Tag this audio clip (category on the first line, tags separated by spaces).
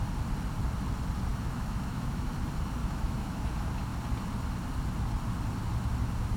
Soundscapes > Nature
soundscape nature alice-holt-forest field-recording natural-soundscape meadow raspberry-pi phenological-recording